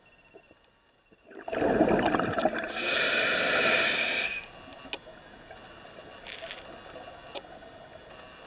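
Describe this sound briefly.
A scuba diver breathing through a regulator.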